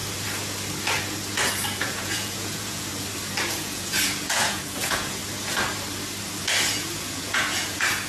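Knife chopping carrots into sticks on a plastic chopping board: about a dozen irregular knocks of the blade hitting the board, one louder stroke a little past halfway.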